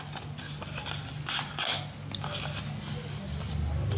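Folded paper of an origami duck rustling and crinkling as fingers bend and shape it, with two sharper crackles close together about one and a half seconds in.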